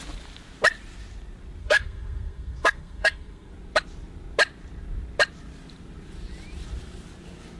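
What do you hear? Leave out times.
Turkey clucks: seven short, sharp notes at uneven intervals.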